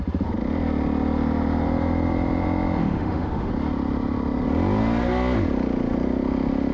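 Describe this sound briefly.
Suzuki DR-Z400S's single-cylinder four-stroke engine running while the bike is ridden.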